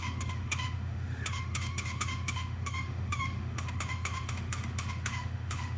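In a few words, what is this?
squeaky toy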